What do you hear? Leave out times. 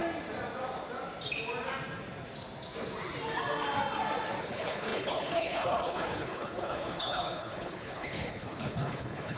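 Basketball game sounds echoing in a gym: a ball bouncing repeatedly on the hardwood floor amid indistinct voices of players and spectators calling out.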